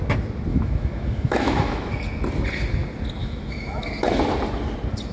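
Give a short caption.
Tennis rally on a hard court: balls struck with rackets.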